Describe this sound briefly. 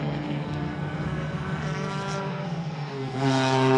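A Talbot-Lago T120 pre-war sports car's engine running at speed as the car passes and draws away, fading steadily.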